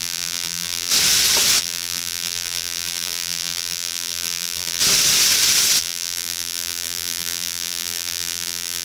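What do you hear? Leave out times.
Chicken frying in hot oil, crackling and popping.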